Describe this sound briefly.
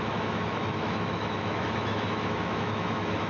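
Barge's sand-unloading machinery running steadily: a loud, even drone with several constant hum tones, one high whine among them, over a thick wash of noise.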